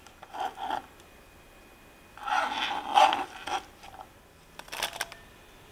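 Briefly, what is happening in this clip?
Kitchen knife cutting through cucumber strips on a cutting board: a series of short, crisp crunching cuts.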